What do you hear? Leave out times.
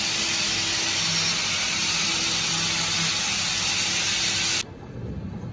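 Angle grinder grinding the edge of a metal plate held in a vise, filing it down to fit: a steady harsh hiss over the motor's whine that goes on for a long stretch.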